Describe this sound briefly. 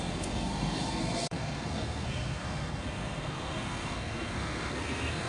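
Steady street traffic noise, a dense rumble of engines and road noise.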